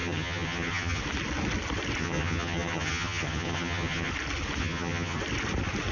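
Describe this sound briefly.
Mountain bike riding over a dirt and sand track: a steady rushing of tyres and wind on the microphone, with a low rumble and a few sharp louder knocks scattered through.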